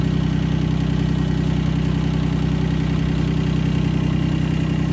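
Tractor diesel engine idling steadily, close by.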